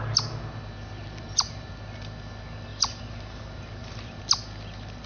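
Eastern chipmunk giving four sharp, high chip calls, each a quick falling note, spaced about a second and a half apart.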